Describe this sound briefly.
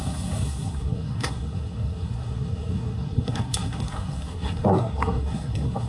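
Tarot cards and a card deck being handled: scattered light taps and clicks.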